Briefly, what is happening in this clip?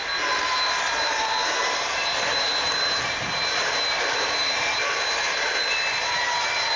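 Steam locomotive standing in the yard with a steady hissing roar of steam, a few faint wavering tones in it and a thin steady high tone over it.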